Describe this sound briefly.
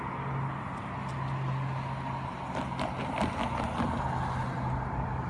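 A car driving over a railroad grade crossing.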